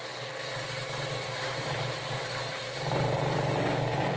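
Electric butter-churning machine's motor running steadily as it churns curd into butter and lassi, the butter not yet formed. It gets louder for about a second and a half past the middle.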